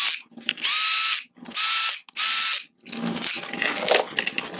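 Small cordless power driver running in the little timing-belt cover bolts in four short runs, each starting with a rising whine that settles to a steady tone. After about three seconds it stops, leaving light clicks and handling noises.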